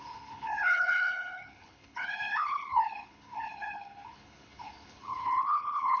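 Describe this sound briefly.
Siberian husky crying repeatedly while mating.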